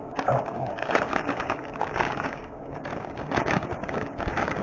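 A paper-and-plastic product packet being torn open and handled, giving irregular crinkling and crackling.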